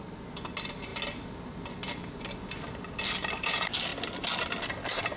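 A wrench tightening self-locking nuts onto steel bolts: scattered metallic clicks, turning into quick, busy runs of clicking from about halfway through.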